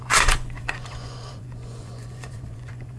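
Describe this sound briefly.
Sharp plastic snaps and clicks from a photo printer's translucent plastic paper tray being handled and its lid opened.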